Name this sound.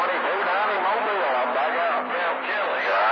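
CB radio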